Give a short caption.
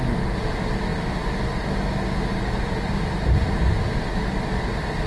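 Building ventilation running with a steady hum.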